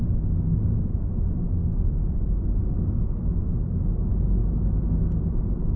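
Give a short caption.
Steady low rumble of a car on the move: road, engine and wind noise, with no clear events.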